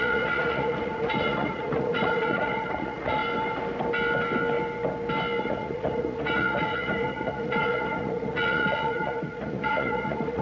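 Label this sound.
bell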